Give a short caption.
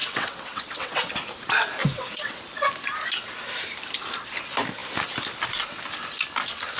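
People eating with their hands from a shared spread on the floor: quiet chewing and scattered small clicks and taps of a spoon and dishes, with a couple of dull thumps.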